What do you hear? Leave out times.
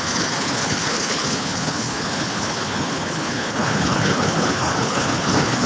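Loud, steady rush of fast-flowing river water tumbling and foaming over rocks.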